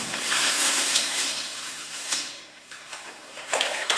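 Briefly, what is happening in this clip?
Clear plastic bags rustling and crinkling while black plastic vacuum-cleaner nozzles and wand parts are handled and unwrapped, with hard plastic parts now and then knocking together in sharp clicks.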